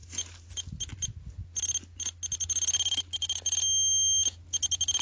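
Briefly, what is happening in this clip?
Handheld metal-detecting pinpointer probed through loose soil.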